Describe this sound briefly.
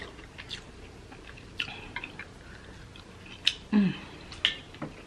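Close-up eating of Dungeness crab: scattered sharp clicks and crackles of shell being picked apart by hand, with wet chewing.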